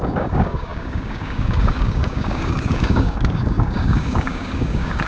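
Wind buffeting an action camera's microphone on a mountain bike descending dirt singletrack, with tyres rolling over the trail and scattered short knocks and rattles from the bike.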